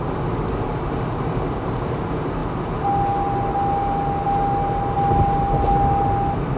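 Steady road and drivetrain noise inside the cabin of a Lexus GX 550 driving on adaptive cruise control. About two and a half seconds in, a steady high warning tone sounds for roughly three and a half seconds: the car's driver-assist alert calling for hands back on the wheel.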